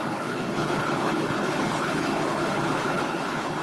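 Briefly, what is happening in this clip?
Steady machine-like background noise, such as ventilation or kitchen equipment, with a faint thin high whine held through much of it.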